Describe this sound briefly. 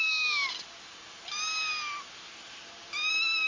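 Young kittens crying.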